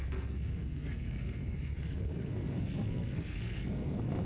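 A four-wheel-drive truck engine running steadily and loud.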